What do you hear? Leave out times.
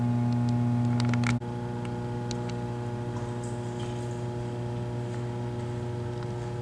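Enco X6320A milling machine's electric motor running with a steady hum.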